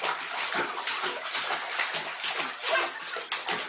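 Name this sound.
water splashing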